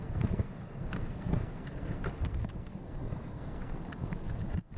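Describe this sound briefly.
Full-suspension mountain bike ridden fast down a dirt trail, heard from a helmet-mounted camera: heavy wind buffeting on the microphone over tyre noise, with frequent clatters and knocks as the bike rattles over bumps.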